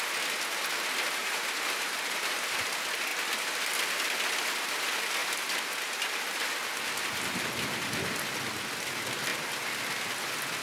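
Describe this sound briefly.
Heavy rain falling on a roof and the trees around it, a steady dense hiss with a few scattered drips.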